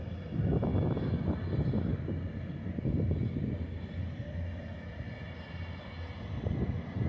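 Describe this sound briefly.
Class 390 Pendolino electric train passing through at speed: a loud rumble of wheels on the rails that swells and eases several times as the bogies go by, with a faint steady high whine above it.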